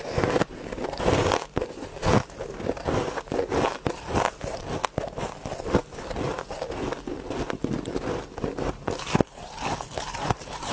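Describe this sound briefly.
Crunching and chewing a large chunk of frosty, layered coloured ice, a dense run of crackling crunches close to the microphone.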